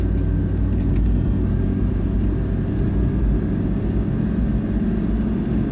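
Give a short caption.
Car driving steadily through a road tunnel, heard from inside the cabin: a steady low rumble of engine and tyre noise.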